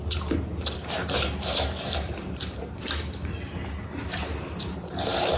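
Close-miked mukbang eating sounds: chewing a mouthful of rice and curry, with wet squishes and lip smacks, while fingers mix rice and gravy on the plate. The sounds come as a string of short, irregular clicks and smacks.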